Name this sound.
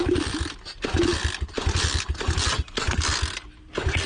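motorcycle engine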